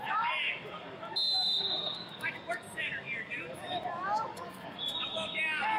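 Coaches and onlookers shouting in short bursts, echoing in a large hall. About a second in, a loud steady high-pitched tone, like a whistle blast, sounds for about a second, with a fainter one near the end.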